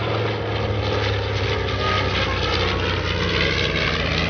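A North American B-25 Mitchell flying past, its two Wright R-2600 radial engines and propellers running with a steady, loud drone.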